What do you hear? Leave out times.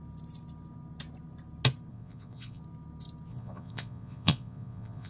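Eggs being cracked one at a time into a metal muffin pan.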